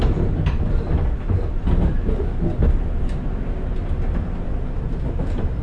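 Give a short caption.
JR West 201 series electric train heard from inside a motor car as it slows from about 65 to 40 km/h: steady rumble with the DC traction motor and gear whine slowly falling in pitch. Wheels click over rail joints now and then.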